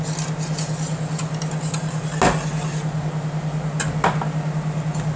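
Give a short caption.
Wire whisk stirring thick béchamel sauce in a stainless steel saucepan, its wires clicking and scraping against the pan, with a few sharper knocks.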